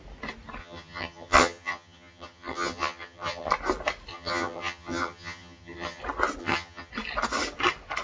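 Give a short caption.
Close-up chewing of braised saury and aged kimchi: many soft clicks and wet smacks from the mouth, irregular and close together.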